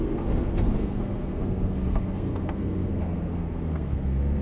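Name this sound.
4WD engine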